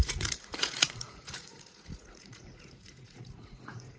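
Handling noises: a run of clicks, knocks and crunches in the first two seconds as the hose is moved about and feet shift on dry, gravelly ground, then quieter, with water trickling from the plastic water butt's open tap.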